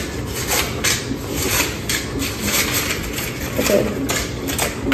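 Paper cupcake liners crinkling as they are pulled apart from a stack: a run of light, quick crackles. A brief voice comes in about four seconds in.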